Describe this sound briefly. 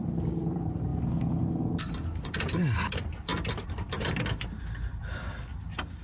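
Ratchet wrench clicking in bursts as a 13 mm socket backs out the starter mounting bolts, with scattered metallic clinks and knocks of tools and parts, over a steady low hum.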